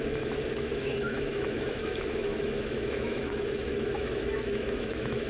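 Shih Tzu puppies eating soft, wet food from a bowl: small wet smacking and scattered clicks over a steady low hum.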